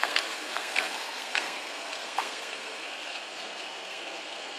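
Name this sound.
traffic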